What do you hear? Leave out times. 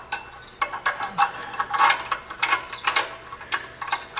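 A steel U-bolt exhaust clamp being fitted over a muffler pipe joint by hand. A soft scrape comes first.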